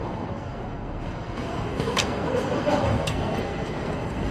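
Car-factory assembly-line ambience: a steady machinery hum that grows a little louder about one and a half seconds in, with two sharp metallic clicks, about a second apart.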